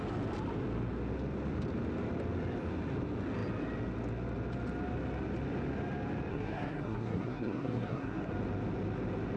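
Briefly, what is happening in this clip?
Car interior noise while driving on an expressway: a steady mix of engine, tyre and wind noise.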